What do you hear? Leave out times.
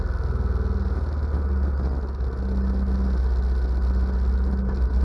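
Ariens riding mower's engine running, heard close up from the camera on its hood.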